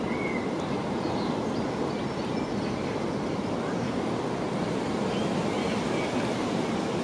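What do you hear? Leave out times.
Steady rushing outdoor background noise.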